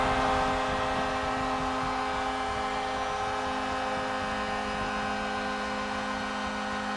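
Charlotte Checkers' arena goal horn held in one long, unbroken blast of a steady low chord, signalling a home goal, over a cheering crowd.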